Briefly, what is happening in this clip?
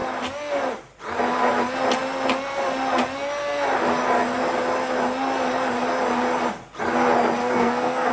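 Electric immersion (stick) blender running in a glass bowl of cake batter as flour is added. The motor hum wavers in pitch and stops and restarts several times in short bursts.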